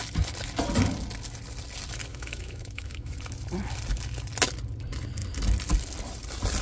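Clear plastic bag around a rolled diamond painting kit crinkling as it is handled and turned over, with one sharper click about halfway through.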